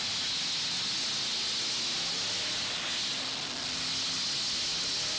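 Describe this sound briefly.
Several demolition derby trucks' engines revving up and down at once, their rising and falling pitches overlapping in a loud, continuous roar.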